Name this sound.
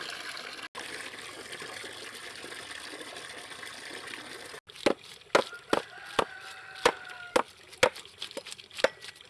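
running water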